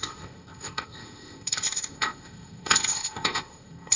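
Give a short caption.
Socket ratchet wrench clicking in about five short runs of strokes on a Tesla's front steering tie-rod end nut. The loose nut is being tightened because it caused the car's knock, but the ball stud turns with it instead of drawing tight.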